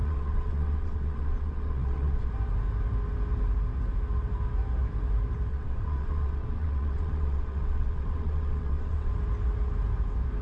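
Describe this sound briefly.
Cabin noise of an Airbus A220 taxiing on its Pratt & Whitney PW1500G geared turbofans at taxi idle: a steady, loud low rumble with a few constant tones held over it.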